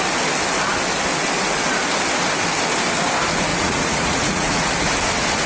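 Heavy typhoon rain pouring down steadily, a dense, even hiss of falling water.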